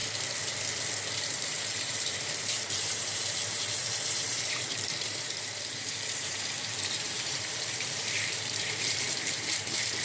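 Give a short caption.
Kitchen faucet running a steady stream of cold water over a hand and into a stainless steel sink.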